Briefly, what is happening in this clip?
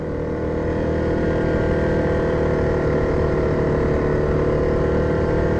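2017 Yamaha Grizzly 700 ATV's single-cylinder four-stroke engine running at a steady cruising speed.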